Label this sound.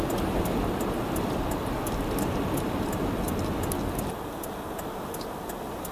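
car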